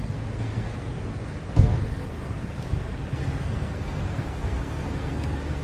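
Outdoor city ambience: a steady low rumble with one dull thump about one and a half seconds in.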